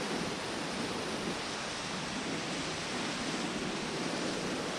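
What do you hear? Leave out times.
White-water river rapids rushing around an inflatable raft, a loud steady wash of water with wind on the microphone.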